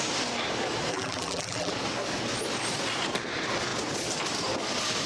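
Bowling ball rolling down the lane with a steady rumble, over the general din of a bowling alley. A single sharp knock a little past halfway.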